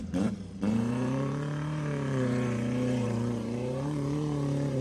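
Off-road 4x4's engine held at high revs under load as it climbs a muddy slope, its pitch wavering slightly, after a few brief knocks in the first second.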